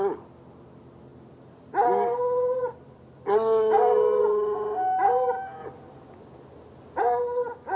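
Two hounds baying in drawn-out howling calls, in three bouts of one to two seconds with quiet gaps between. In the middle bout two voices call at once at different pitches.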